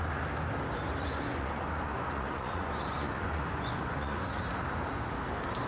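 Outdoor backyard ambience: a steady low background hum and hiss, with short, faint high bird chirps repeating now and then and a few light clicks.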